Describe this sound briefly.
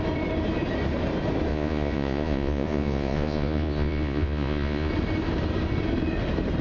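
Freight cars of a long mixed freight train (covered hoppers, tank cars and boxcars) rolling past close by: steel wheels running over the rails in a steady rumble that keeps an even loudness throughout.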